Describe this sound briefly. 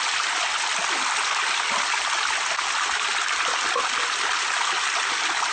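Small creek cascade splashing steadily over rocks and into a metal cup held under the flow.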